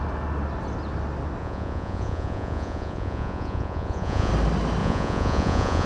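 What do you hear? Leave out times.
City street traffic.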